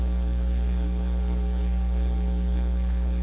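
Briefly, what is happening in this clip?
Steady electrical mains hum, a low constant buzz with a stack of overtones, with a few faint brief sounds under it now and then.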